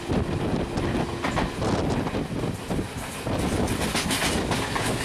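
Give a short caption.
A Duronto Express passenger train running at speed, heard from on board: its wheels clatter steadily over the rail joints.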